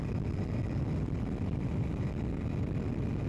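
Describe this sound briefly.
Helicopter in steady cruising flight, its rotor and engine making a loud, even drone heard from inside the cabin, with a faint steady high whine over it.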